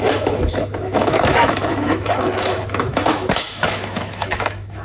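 Kitchen utensils clicking, knocking and scraping against a pot as eggs and flour are added to honey cake batter, busiest from about one to three and a half seconds in, over a low steady hum.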